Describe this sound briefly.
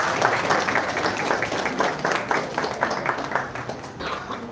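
Audience applauding.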